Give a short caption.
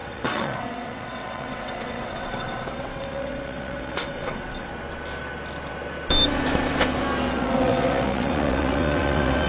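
Fendt 712 tractor's engine running under load while a Göweil square-bale wrapper picks up and wraps square hay bales, with a whining tone that wavers in pitch over the engine.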